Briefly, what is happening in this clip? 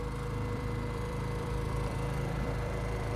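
Engine of a squid-fishing boat running steadily: a constant drone with a steady high whine.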